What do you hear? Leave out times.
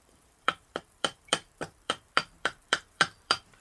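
Gransfors Bruk Large Swedish Carver axe hewing a split cherry spoon blank on a chopping stump.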